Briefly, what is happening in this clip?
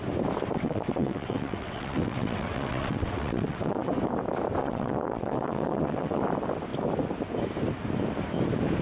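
Wind buffeting the microphone in uneven gusts.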